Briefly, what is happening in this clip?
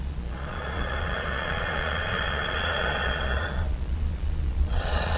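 Slow Ujjayi breathing through the nose.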